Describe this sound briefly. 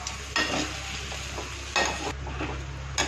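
A perforated metal spatula scraping and clinking against a metal kadhai as puffed-rice poha is stirred and tossed.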